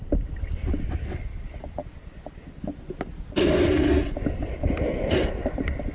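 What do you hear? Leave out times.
Muffled underwater sound of a camera held in shallow seawater: a low rumble of moving water with scattered clicks and knocks.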